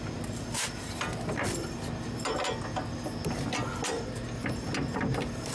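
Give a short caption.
Irregular metallic clicks and knocks: a steel bolt being handled and worked into the lower fork mount of a coilover on a Nissan 240SX's suspension, with a steady hum underneath.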